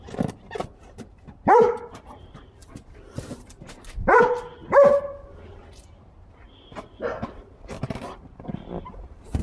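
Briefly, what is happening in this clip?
German Shepherd barking.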